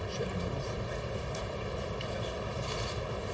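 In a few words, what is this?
applause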